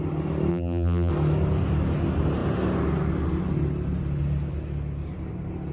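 Motor vehicle engine running with a steady low hum, and a rushing noise that swells up about one and a half to two and a half seconds in and then fades, like a vehicle passing by.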